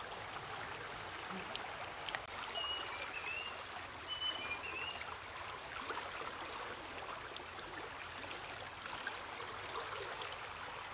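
A steady, high-pitched drone of insects over the rushing of a rocky stream, louder from about two and a half seconds in, with a few short bird chirps near the middle.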